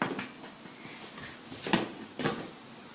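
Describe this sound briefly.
A large rubber play ball bouncing on a carpeted floor as a toddler dribbles it: a handful of dull thuds at irregular intervals.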